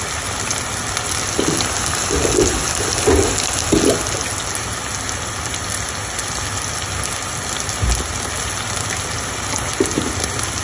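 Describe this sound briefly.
Sliced onions, tomato and green chillies sizzling steadily in hot oil in a stainless steel pan, with a few light knocks or scrapes now and then.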